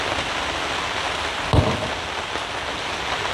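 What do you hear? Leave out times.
Steady rain falling on a canopy tent, an even hiss.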